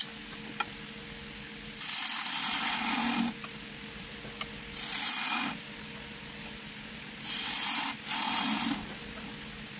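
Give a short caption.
A gouge cutting the outside of a spinning wooden bowl blank on a wood lathe.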